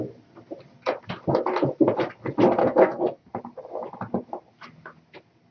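Rustling, crinkling and light knocking as a person in a plastic protective coverall handles a blanket at a sink. Irregular sharp crackles, busiest and loudest from about a second and a half to three seconds in, then thinning out.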